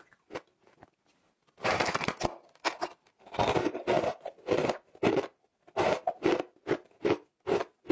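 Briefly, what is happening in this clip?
Frozen shaved-ice chunks coated in matcha powder being bitten and chewed.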